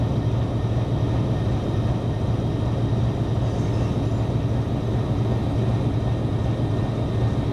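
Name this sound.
diesel locomotive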